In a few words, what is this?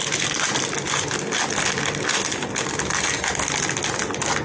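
plastic wrapper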